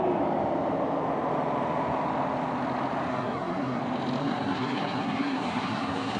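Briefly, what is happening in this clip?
Heavy multi-axle dump truck's diesel engine drones as it approaches and passes on the highway, with tyre and traffic noise from other vehicles.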